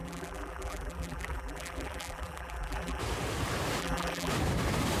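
Ocean surf washing and breaking against the shore, with wind buffeting the microphone; both grow louder in the last second or two.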